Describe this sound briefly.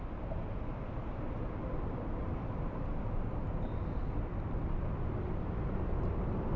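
Steady low rumble of road traffic on the bridge overhead.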